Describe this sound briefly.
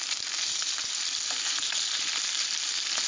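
Bacon and sausages sizzling steadily in a frying pan.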